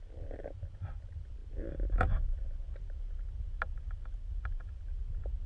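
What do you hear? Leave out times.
Muffled water sloshing and splashing from swimming strokes over a steady low rumble.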